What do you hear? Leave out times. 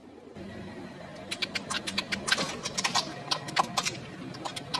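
Car tyre rolling over plastic toys: a burst of crackling and snapping as a row of plastic sunglasses is crushed. After a brief pause comes a long run of separate sharp cracks as a plastic toy rifle breaks under the tyre.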